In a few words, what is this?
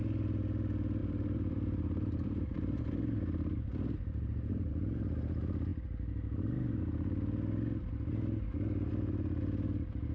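motorcycle engine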